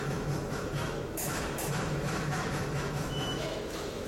post office Siemianowice closing
(Sony PCM D50)
Siemianowice Śląskie, Poland, 21 May 2019